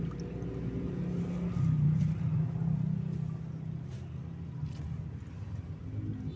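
A motor vehicle's engine running close by, a steady low hum that swells louder about two seconds in and then eases off.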